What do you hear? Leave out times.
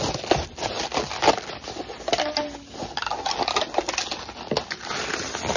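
Plastic cling wrap peeled off a takeout bowl and crumpled by hand.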